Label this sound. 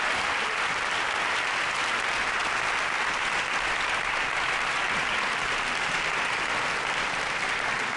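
audience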